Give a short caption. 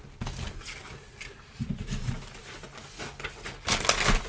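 Snack packaging and paper being handled: scattered rustles and crinkles.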